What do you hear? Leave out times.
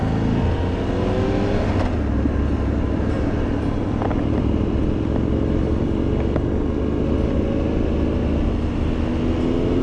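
Triumph Tiger Explorer 1200's three-cylinder engine accelerating under way, with the engine note rising.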